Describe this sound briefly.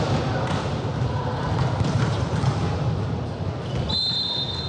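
Referee's whistle, blown in long single blasts.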